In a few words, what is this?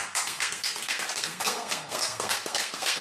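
applause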